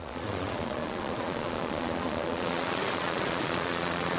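Creek water rushing over rocks in a steady, even rush that fades in over the first second and grows brighter and hissier about two and a half seconds in.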